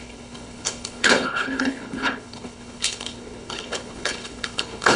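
Box cutter slitting the packing tape on a small cardboard box, with the box handled: scattered sharp clicks and scrapes, the loudest about a second in and another near the end.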